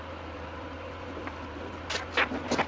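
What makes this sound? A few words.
stepper motor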